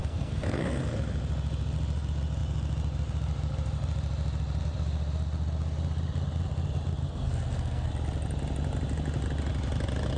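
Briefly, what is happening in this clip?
Ducati Monster 620's air-cooled L-twin engine running as the bike rides off at low speed, its note shifting with throttle and gear changes.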